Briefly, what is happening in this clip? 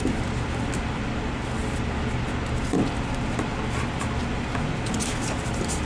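Handling noise from tape-wrapped armature wire being threaded into a cloth doll body: scattered light taps and clicks.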